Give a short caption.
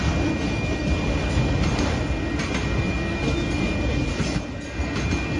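Full autorack freight cars rolling past close by.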